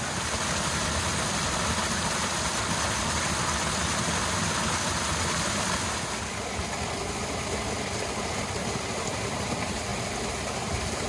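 A river rushing over rocks close by, a steady full noise of flowing water that eases slightly a little past the middle.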